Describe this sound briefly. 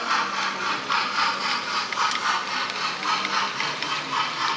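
HO-scale model steam train with passenger coaches running past.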